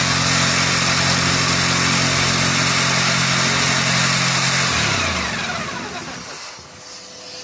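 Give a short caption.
Jigsaw cutting through a laminate kitchen worktop, with a vacuum cleaner running alongside to suck up the sawdust.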